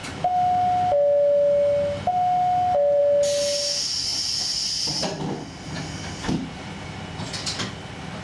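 Two-note train chime, high then low, played twice. A burst of air hiss and a few clunks follow as the railcar's pneumatic doors close.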